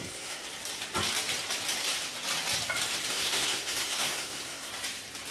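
Baking paper rustling and crinkling as it is handled and peeled off rolled-out tart dough, with a light knock about a second in.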